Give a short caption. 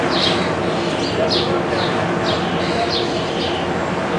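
Songbirds chirping.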